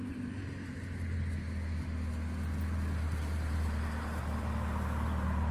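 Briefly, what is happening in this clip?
A motor vehicle going by.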